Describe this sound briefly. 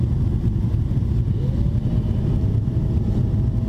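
Cabin noise of a Boeing 777-300ER on final approach: a steady low roar of airflow and its GE90-115B engines.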